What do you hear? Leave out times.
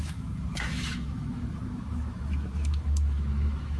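Socket ratchet clicking while undoing 10 mm bolts on a Toyota Land Cruiser swivel hub housing.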